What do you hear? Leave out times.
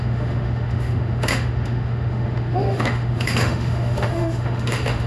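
Hard plastic baby toys knocking and clacking on a baby jumper's tray as the baby handles them.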